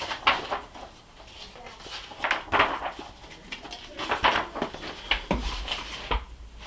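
Pages of a picture book being opened and turned: paper rustling and flapping in several short bursts, with a low thud about six seconds in.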